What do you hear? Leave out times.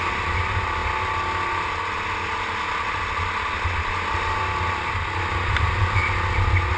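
Indoor racing go-kart at speed, heard from the driver's seat: its motor note rises and falls as it accelerates and brakes around the track.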